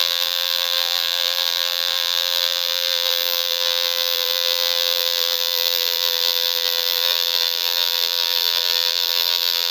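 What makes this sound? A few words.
angle grinder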